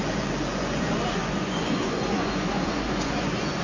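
Steady hum of a stationary Rodalies de Catalunya electric commuter train at the platform, with passengers' voices over it.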